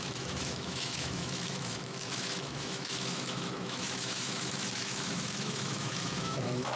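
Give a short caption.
Crinkling and rustling of thin disposable plastic gloves as hands comb and wind wet hair onto flexible perm rods, over a steady low hum.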